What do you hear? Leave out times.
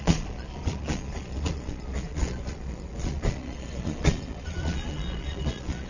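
Moving passenger train heard from an open coach doorway: a steady rumble of wheels on the rails, with irregular sharp knocks from the wheels on the track.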